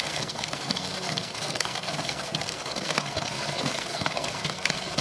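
Hand-cranked Olaf snow cone maker crushing ice: the plastic crusher grinds the cubes into shaved ice as the handle is turned, a steady dense crackle of many small crunches.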